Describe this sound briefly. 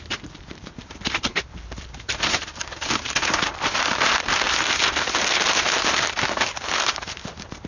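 Brown masking paper rustling and crinkling as it is handled and pulled from the truck.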